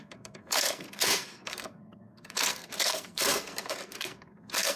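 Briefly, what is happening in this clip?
Nerf foam-dart blaster's plastic mechanism clacking as it is worked.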